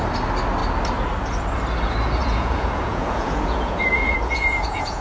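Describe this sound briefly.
Small birds chirping on and off in short high notes, over a steady low rumble that grows louder late on.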